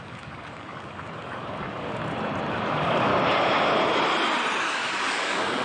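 Formation of Aermacchi MB-339 jet trainers flying over low: their jet noise grows over the first few seconds, is loudest about four seconds in, and stays loud as the formation passes overhead.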